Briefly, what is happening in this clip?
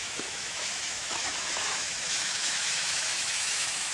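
Vehicle tyres hissing through slush and meltwater on a wet road, a steady wash of noise that swells and eases as traffic passes.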